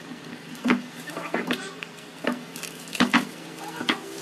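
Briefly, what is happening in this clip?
Metal engine parts and hand tools clinking and knocking at irregular intervals during an engine rebuild, over a steady low hum.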